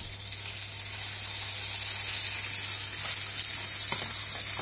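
Cherry tomatoes sautéing in olive oil in a frying pan over medium heat: a steady sizzle that grows a little louder over the first couple of seconds, with a couple of faint ticks later on.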